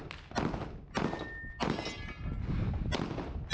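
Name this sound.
pistol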